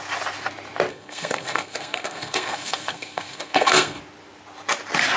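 Cardboard power-bank box being opened by hand: fingers scraping and tapping at the flap, with one sharp snap about three and a half seconds in, then a soft rustle near the end.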